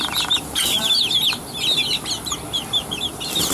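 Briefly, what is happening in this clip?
Flock of young free-range village chickens cheeping continually with many short, high peeps.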